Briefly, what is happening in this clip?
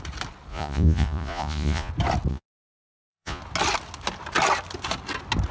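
Steel trowel scooping cement mortar from a metal pan and flinging it onto a block wall.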